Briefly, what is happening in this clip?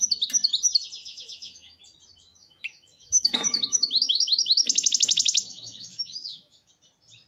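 Caged European goldfinch singing.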